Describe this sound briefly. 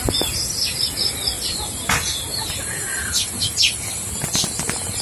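Birds chirping faintly, with runs of quick repeated high notes and short downward-sweeping calls.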